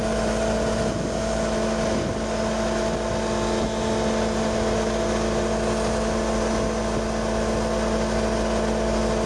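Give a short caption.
The Kubota V3307 3.3-litre four-cylinder turbo diesel of a 2012 Bobcat S750 skid steer running at a steady speed, with a constant drone.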